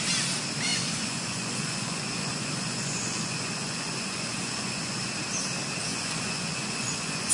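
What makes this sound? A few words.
engine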